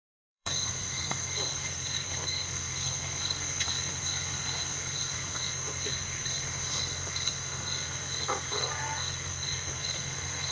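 Insects chirping in a steady, even pulse of about three chirps a second, over a continuous high-pitched drone and a low rumble.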